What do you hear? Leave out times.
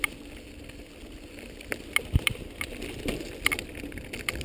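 Action camera moving along a rough dirt trail: a steady low rumble of wind and movement, with irregular sharp clicks and rattles throughout.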